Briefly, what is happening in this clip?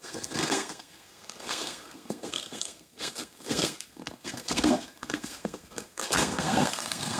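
Packing tape being slit and pulled off a corrugated cardboard box, with the cardboard flaps scraping and crackling as they are worked open.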